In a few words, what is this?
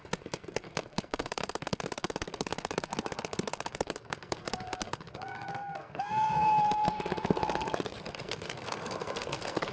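paintball marker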